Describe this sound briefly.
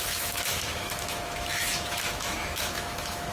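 Chicken pieces in a steel pot over a gas burner, crackling and sizzling faintly in irregular spurts over a steady hum.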